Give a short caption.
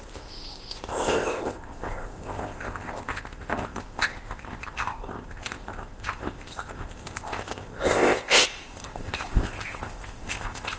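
A person biting into and chewing a large red prawn, its shell cracked and pulled off by hand: many irregular crunches and crackles.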